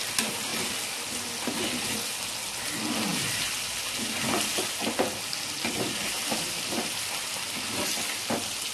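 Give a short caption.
Pepper chicken pieces and potato frying in oil in a pan, with a steady sizzle.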